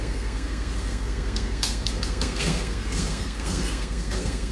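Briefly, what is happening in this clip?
Cleaning at a kitchen sink: water and wet rubber-gloved hands working.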